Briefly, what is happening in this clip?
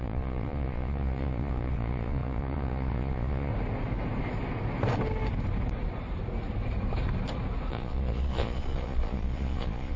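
Steady engine and road noise of a moving car.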